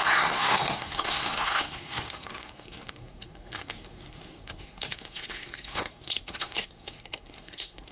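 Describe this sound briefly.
Hands handling and taking apart the metal chassis, circuit board and hook-switch bracket of a rotary dial telephone.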